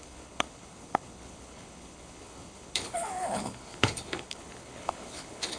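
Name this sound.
puppy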